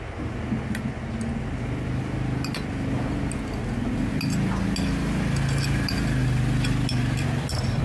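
A metal utensil clinking a dozen or so times against a ceramic dish and a stainless steel pan as cubed butter is scraped into melting chocolate. A low steady rumble underneath grows louder toward the end.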